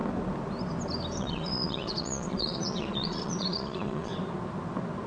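A small songbird singing one fast, jumbled twittering phrase of high, quickly gliding notes, starting just over half a second in and lasting about three and a half seconds, over faint steady background noise.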